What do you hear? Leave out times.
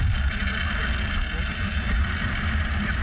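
Strong wind buffeting the microphone, a heavy steady rumble, with a thin high-pitched whine running over it from a Shimano Tiagra 130 big-game reel giving line against its drag to a hooked shark.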